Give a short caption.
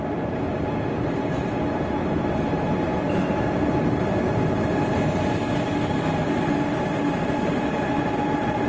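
KTX-Sancheon high-speed train running along a station platform.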